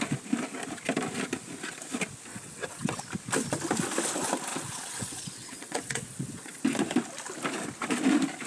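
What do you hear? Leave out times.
Handling noise of a homemade shrimp trap, a plastic jug with a wire-mesh end, being lifted into a canoe and knocked and scraped against its hull: scattered clicks and rattles.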